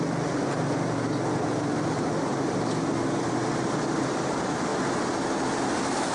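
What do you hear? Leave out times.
Road traffic.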